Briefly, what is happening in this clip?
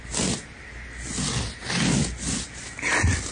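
Fingers scratching a surface in quick, rapid strokes to lure a kitten.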